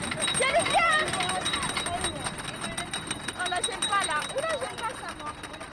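Wooden roller coaster train running slowly along its track with a steady, rapid clicking, with riders' voices in snatches over it.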